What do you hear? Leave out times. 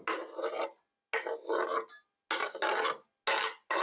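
Chef's knife chopping celery on a cutting board.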